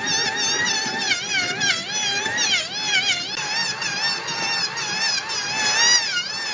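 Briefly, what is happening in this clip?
Maktec electric hand planer shaving a log, its motor and cutter whine wavering up and down in pitch as the blades bite into the wood and ease off.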